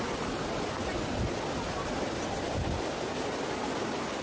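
Steady rush of a rocky mountain stream running over rapids, with two short low thumps about a second and a half apart, from footsteps or handling.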